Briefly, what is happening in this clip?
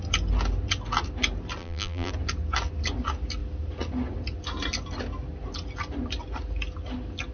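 Close-up eating sounds: chewing, with frequent sharp clicks and taps of a metal spoon and chopsticks against a china bowl, over a steady low hum.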